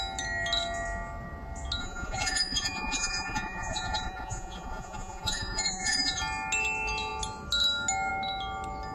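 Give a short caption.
A hand-held wind chime swayed so its tubes are struck in irregular clusters, several clear tones ringing and overlapping.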